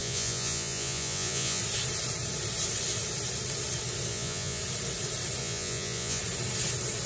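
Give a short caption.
Sliced pork sizzling in a hot wok while being stirred and pushed around with a wooden spatula, with scraping against the pan.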